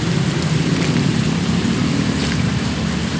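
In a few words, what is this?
ambient noise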